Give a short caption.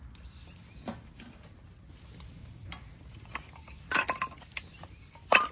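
Metal camp cookware being handled: scattered light clicks and clinks.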